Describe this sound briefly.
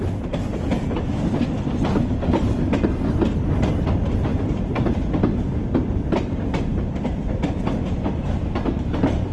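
Freight train covered hopper cars rolling past close by: a steady low rumble with frequent steel wheel clicks and clacks on the rails.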